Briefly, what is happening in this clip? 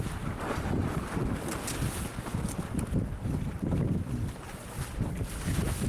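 Gusty wind buffeting the microphone, rumbling unevenly, over the wash of choppy water.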